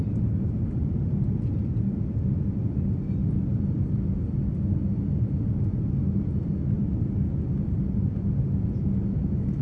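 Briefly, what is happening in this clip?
Steady cabin noise aboard a Boeing 787-9 Dreamliner airliner: a low, even rumble with a faint steady hum, unchanging throughout.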